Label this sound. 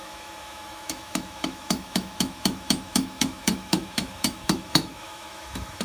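hammer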